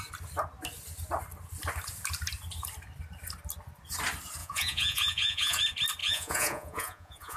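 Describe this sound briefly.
Wet hands rub and slosh a fish in a metal basin of water, making short splashes and scrapes.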